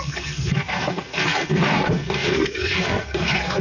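A large pot of mutton gravy for biryani boiling hard: steady, churning bubbling with no clear pauses.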